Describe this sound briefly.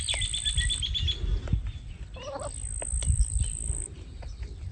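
Domestic ducks quacking now and then in short separate calls.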